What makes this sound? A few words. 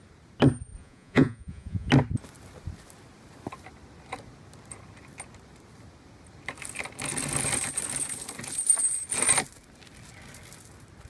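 hammer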